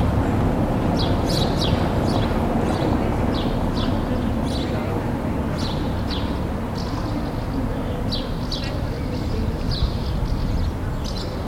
Αντίκα, Ξάνθη, Ελλάδα - Metropolitan Square/ Πλατεία Μητρόπολης- 13:45
Light traffic, birds singing, person talking distant.
Περιφερειακή Ενότητα Ξάνθης, Περιφέρεια Ανατολικής Μακεδονίας και Θράκης, Αποκεντρωμένη Διοίκηση Μακεδονίας - Θράκης, 12 May 2020, 13:45